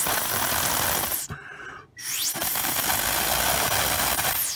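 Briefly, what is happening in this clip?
Three long, hard blows through a drinking straw across the top of a short straw standing in a cup of juice: a loud rush of air with high whistling tones that slide up and down. The airflow over the short straw lowers the pressure and draws up the liquid, spraying it like an airbrush.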